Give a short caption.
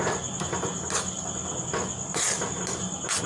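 A steel spoon stirring and scraping in a kadhai, mixing biscuit crumbs into warm milk and ghee. Irregular scrapes and knocks run throughout, over a steady high-pitched tone.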